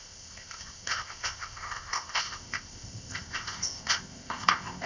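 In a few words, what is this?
handling noise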